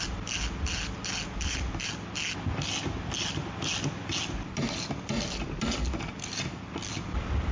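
Socket ratchet clicking in steady back-and-forth strokes, about two or three a second, as bolts are backed out. There are a few louder knocks partway through, and the clicking stops near the end.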